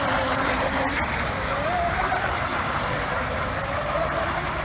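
Radio-controlled F1 tunnel hull racing boats running at speed, their motors making a faint whine that rises and falls in pitch as they race around the course.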